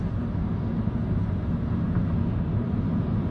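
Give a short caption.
Steady low rumble of a car driving, heard from inside the cabin: engine and road noise on a wet road.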